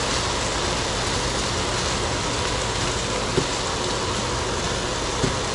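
Kitchen exhaust fan running with a steady rushing noise, with two light clicks about halfway through and near the end.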